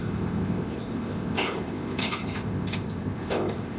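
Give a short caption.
Steady hum of a commercial wok range, broken by scattered metallic clanks of a carbon-steel wok and steel ladle being handled.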